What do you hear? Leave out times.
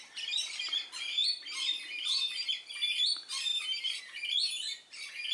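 Rainbow lorikeets screeching.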